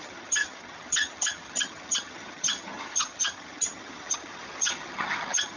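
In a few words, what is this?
squirrel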